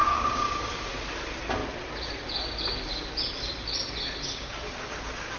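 Street ambience with a steady low traffic rumble. A short, loud tonal sound at the very start, then a bird chirping a quick run of high notes in the middle.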